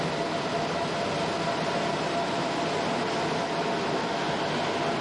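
Sydney Light Rail Variotram standing at an underground platform, its onboard equipment giving a steady hum with a thin constant whine.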